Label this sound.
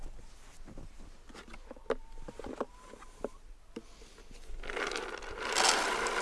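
dog food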